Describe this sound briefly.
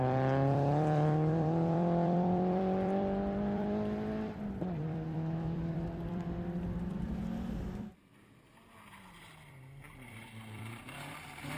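Competition car engine revving hard under full throttle.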